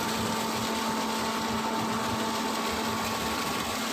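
Steady mechanical hum of the ship's onboard machinery: a constant low drone with a fainter, higher whine above it.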